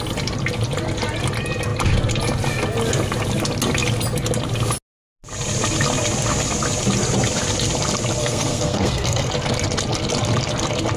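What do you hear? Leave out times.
Chicken curry gravy bubbling and sizzling in a pot, a steady crackling hiss with many small pops.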